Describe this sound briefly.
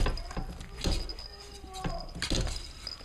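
Five-week-old Cavalier King Charles Spaniel puppies scuffling in play: three sharp knocks and bumps.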